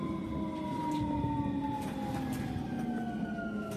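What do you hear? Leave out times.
Tokyo Metro 07 series train's VVVF inverter whine, several tones falling steadily in pitch together as the train brakes into a station, over wheel and track rumble heard from inside the car.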